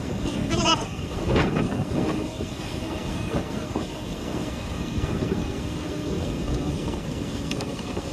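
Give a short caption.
Sped-up recording of a bicycle rolling along a paved trail.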